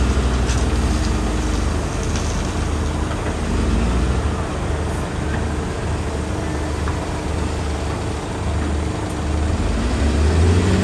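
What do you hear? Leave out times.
Heavy diesel engines running as a Caterpillar wheel loader tips a bucketload of earth into a truck's steel tipper body.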